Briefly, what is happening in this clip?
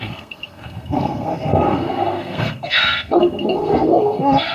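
Donkey braying.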